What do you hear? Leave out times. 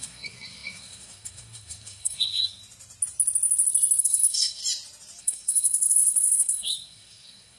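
Caged male Van Hasselt's sunbird singing hard: a rapid run of thin, high chirps and short twittering trills.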